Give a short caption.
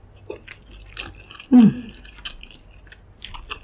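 Close-miked chewing of a mouthful of white rice with tomato stew: scattered soft clicks and wet mouth sounds.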